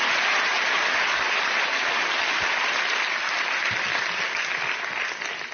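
Audience applauding, steady throughout and dying away near the end.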